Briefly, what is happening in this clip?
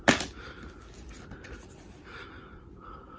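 Plastic DVD and Blu-ray cases being handled and shuffled on a bedspread: scattered clicks and taps.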